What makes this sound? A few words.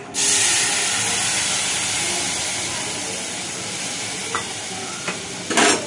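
sizzling water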